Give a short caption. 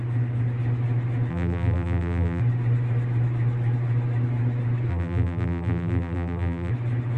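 LPG gas stove burner running on a low flame under a covered aluminium rice pot, a steady low hum that does not change.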